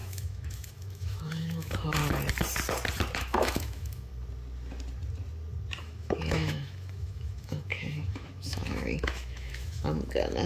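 A deck of tarot cards being shuffled by hand: a quick run of sharp card flicks between about two and four seconds in, and a shorter riffle a little past the middle, over a steady low hum.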